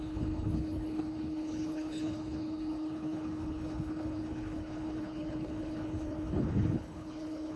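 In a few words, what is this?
hammer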